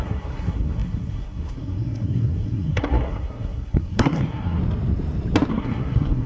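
Aerial firework shells bursting in the sky: four sharp bangs over a few seconds, the later three closer together, over a steady low rumble.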